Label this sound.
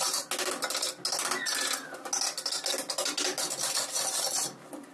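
trowel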